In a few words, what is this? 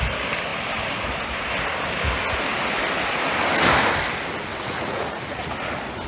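waves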